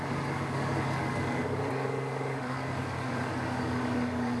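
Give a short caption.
Jaguar XK straight-six of a Tojeiro-Jaguar sports racer heard from the open cockpit at racing speed. The engine note climbs, drops at each gear change and climbs again several times.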